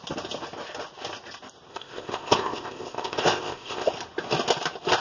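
Crinkling and rustling of ration packaging being handled: a run of irregular crackles and rustles that starts suddenly and grows louder about halfway through.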